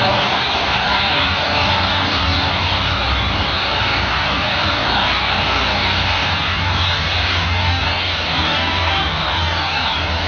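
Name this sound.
compressor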